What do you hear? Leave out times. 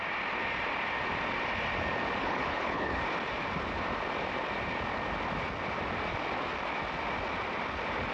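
Helicopter running close by, a steady engine whine over heavy rotor noise.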